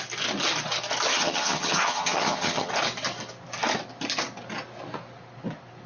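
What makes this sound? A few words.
foil card pack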